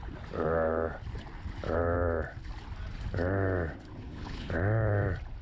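A chained, angry dog barking over and over in long, deep barks, about one every second and a half, each falling away at its end.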